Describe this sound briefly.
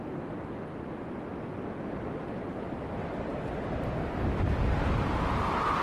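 Strong gusty wind buffeting the microphone, growing louder.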